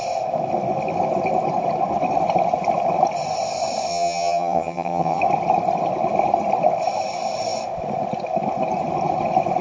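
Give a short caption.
Scuba diver breathing through a regulator underwater.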